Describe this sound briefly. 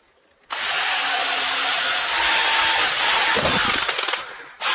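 Power drill boring holes in wood.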